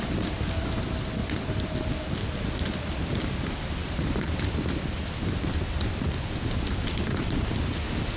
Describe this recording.
distant churchbells, a barrier tape around a small area rattles in the wind. (tech: SD702 2xNT1a)